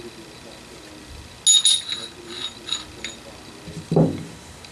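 Steel jaw of a three-jaw lathe chuck clinking against the chuck's steel scroll. Two sharp metallic clinks with a ringing tone come just under two seconds in, then a few lighter taps. A duller knock follows about four seconds in as the jaw is set down.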